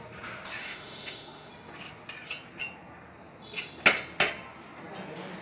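Scattered light clinks and scrapes of a steel trowel against small stone pieces as they are set into a stone wall relief. Two sharp clinks about three and a half seconds in are the loudest.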